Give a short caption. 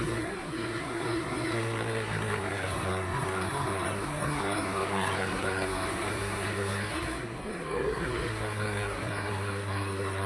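Massey Ferguson 8055 Magnatrak tractor's 3,300 cc diesel engine running as the tractor is driven, its speed rising and falling several times.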